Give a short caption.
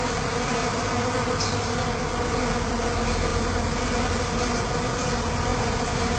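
Euglossa orchid bees buzzing in flight: a steady, even hum.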